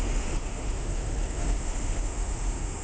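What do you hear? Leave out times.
Inside a moving car.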